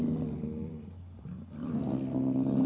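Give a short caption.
American bison bulls bellowing as they fight: three long, deep roars.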